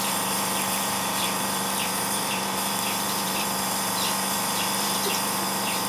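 Small electric compressor nebulizer running steadily: a constant hum with an even airy hiss as it feeds mist through the tubing to a baby's face mask.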